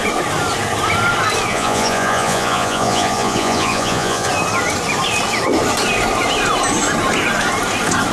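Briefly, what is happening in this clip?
Outdoor ambience of many birds chirping and calling at once over a steady background hum.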